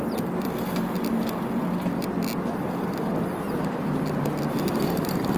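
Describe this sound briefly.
Steady rushing noise of a bicycle being ridden over paving tiles, heard from the rider's action camera.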